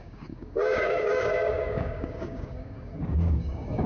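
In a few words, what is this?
steam locomotive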